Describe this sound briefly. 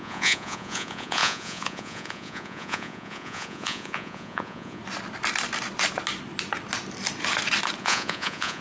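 Plastic blister being worked loose and torn off a die-cast car's cardboard backing card: irregular faint crackles and clicks of stiff plastic and card.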